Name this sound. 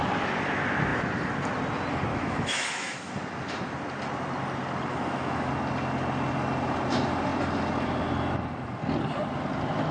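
semi truck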